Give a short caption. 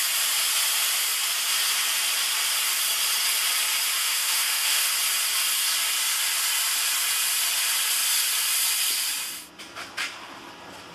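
Handheld plasma cutter cutting through steel plate.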